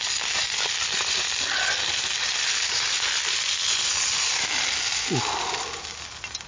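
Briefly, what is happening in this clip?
Hot fat sizzling in a Trangia frying pan just off the burner.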